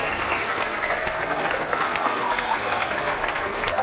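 Audience applauding steadily: a dense patter of many hands clapping, with a few voices calling out over it.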